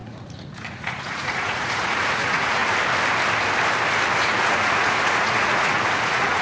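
Crowd applauding: a few scattered claps about a second in, swelling into steady, sustained applause.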